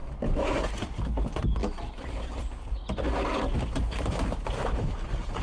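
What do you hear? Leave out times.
Canvas canopy of a sailing dinghy being unfolded and raised over the foredeck: irregular rustling of the cloth.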